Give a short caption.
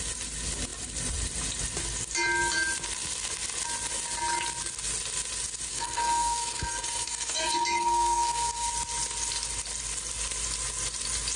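Minced garlic and shallots sizzling in hot cooking oil in a stainless steel stockpot, stirred with wooden chopsticks as the aromatics fry until fragrant.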